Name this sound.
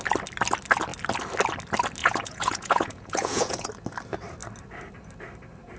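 dog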